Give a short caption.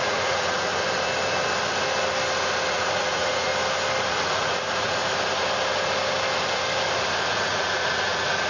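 Claas Lexion combine harvester running while cutting and threshing wheat: a steady, even mechanical rush with a faint whine held through it.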